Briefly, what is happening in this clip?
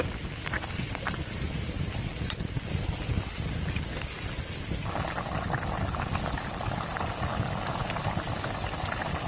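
A kadai of curry bubbling steadily at the boil over a wood fire, a fizzing, popping hiss.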